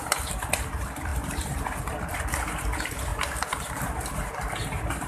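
Zebra dove pecking at rice grains on concrete: a scattering of short, sharp ticks of its beak against the ground, one louder near the end, over a faint low background rumble.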